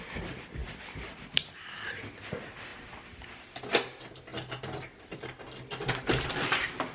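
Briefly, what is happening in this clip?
Indoor footsteps and rustling handling noise from a hand-held phone camera while someone moves quickly through a house.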